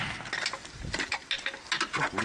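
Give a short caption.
Hammer blows on a steel drift rod, driving a bolt out of a rally car's front lower suspension arm.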